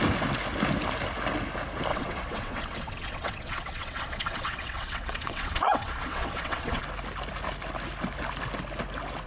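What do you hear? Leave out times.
Water splashing as a dog bounds into the lake.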